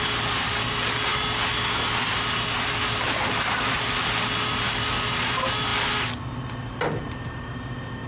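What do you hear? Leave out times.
Cordless drill spinning a rotary brush on flexible rods inside a dryer vent duct.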